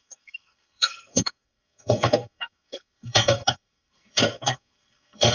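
Food processor pulsed in a series of short bursts about a second apart, chopping cooked corn kernels with butter into fresh polenta.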